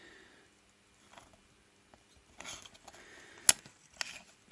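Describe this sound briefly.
Mostly quiet, with faint scattered ticks and small crackles and a few sharper clicks.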